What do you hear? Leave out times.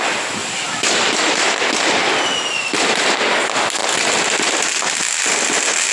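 Fireworks at a falla burning: spark fountains and strings of firecrackers crackling and banging densely and without pause.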